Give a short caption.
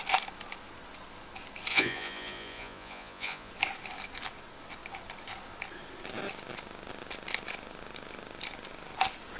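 Ear-picking tool scraping in an ear canal: faint, irregular scratchy crackles and clicks over a steady hiss.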